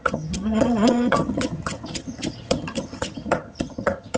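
Wooden pestle pounding roasted chillies in a large clay mortar: a steady run of dull knocks, about three or four strokes a second. A short wavering vocal sound comes about half a second in.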